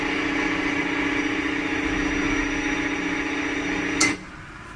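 Universal tensile testing machine's crosshead drive running as the grip is jogged with the control-panel button: a steady motor hum that stops suddenly with a click about four seconds in.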